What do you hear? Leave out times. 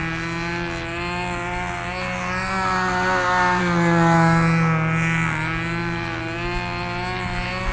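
Sig Magnum control-line stunt plane's model glow engine running steadily at high speed in flight.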